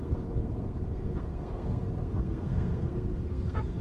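Small boat under way: a steady low rumble of wind and water with a faint, even motor hum.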